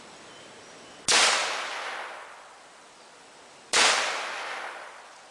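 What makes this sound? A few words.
gunshot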